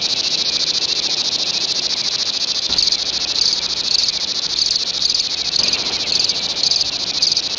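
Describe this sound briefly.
Crickets chirping.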